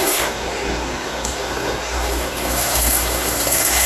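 Hiss of a hand-pumped pressure sprayer shooting a thin jet of liquid. It stops about half a second in and starts again for the last second and a half.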